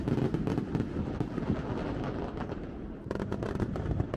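Aerial fireworks bursting: a rapid, dense string of pops and cracks, with a fresh flurry of cracks a little over three seconds in.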